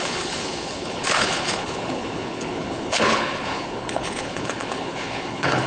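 Three sharp knocks, about two seconds apart, with a quick run of lighter clicks between the second and third, over a steady background hiss.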